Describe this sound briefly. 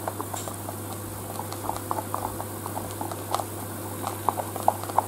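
Rabbits eating hay.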